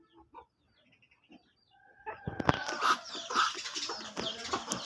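Chicken feeding at a plastic grain feeder: a quick run of pecking taps with short clucks and chirps, starting about two and a half seconds in after a quiet start.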